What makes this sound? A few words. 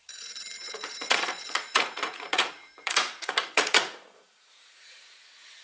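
telephone bell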